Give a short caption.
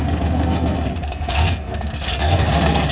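Engine of a lifted 1940s Chevrolet mega truck running at a steady pitch as it drives slowly on giant tires through mud.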